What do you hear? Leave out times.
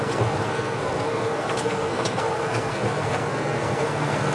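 Mack CH600 truck cruising on a freeway, heard inside the cab: a steady engine drone and road noise, with a few sharp clicks.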